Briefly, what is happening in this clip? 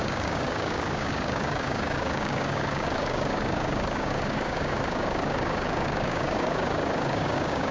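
Steady engine and rotor noise from a helicopter filming from the air, a constant rushing noise with a low hum underneath.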